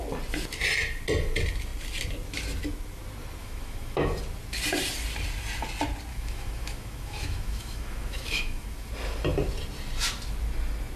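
Unfired clay plates and bowls knocking and scraping as they are set down and stacked on a kiln shelf: scattered light clinks and rubs, the sharpest knock about three and a half seconds in.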